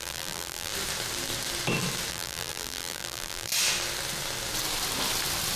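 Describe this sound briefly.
Crawfish sizzling in a hot wok.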